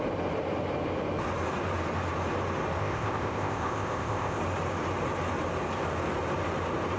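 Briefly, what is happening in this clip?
Steady roar of engines and slipstream inside a KC-135 Stratotanker in flight, a constant low drone under rushing air.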